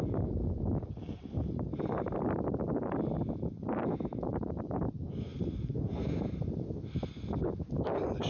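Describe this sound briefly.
Sheep bleating, over wind rumbling on the microphone.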